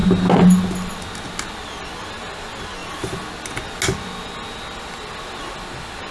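Rifle body being turned over and set down on a workbench: two loud knocks in the first half second, each with a brief low ring. After that, faint handling and one sharp click about four seconds in.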